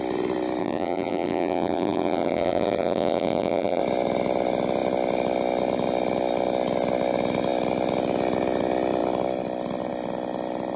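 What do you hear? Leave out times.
Chainsaw cutting into a large pine log.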